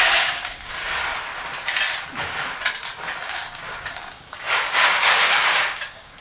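Popped corn rustling and rattling in a woven bamboo winnowing basket as it is shaken and tipped. It comes in three or four bursts of a second or so each, the loudest and longest near the end.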